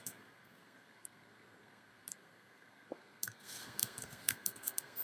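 Computer keyboard typing: a few faint key clicks at the start, then a quick run of keystrokes from about three and a half seconds in.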